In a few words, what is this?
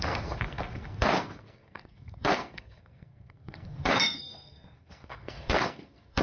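pistol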